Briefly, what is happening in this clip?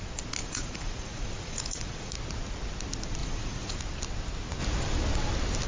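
Small plastic clicks and ticks as fingers handle a tiny plastic Kinder Joy toy figure.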